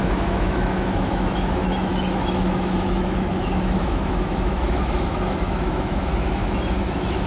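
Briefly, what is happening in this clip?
Steady low engine rumble with a low hum, easing slightly over the stretch: the diesel engines of passing harbour vessels.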